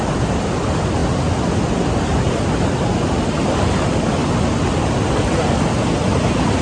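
Steady rush of a swollen, fast-flowing rocky stream and the small waterfall cascading into it, running high and strong from the rain.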